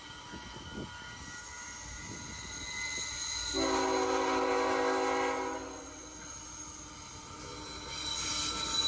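CN ET44AC diesel locomotive's air horn sounding one long blast of about two seconds, starting about four seconds in, over the rumble of the approaching train. Near the end, as the locomotive passes, a thin high wheel squeal begins to build.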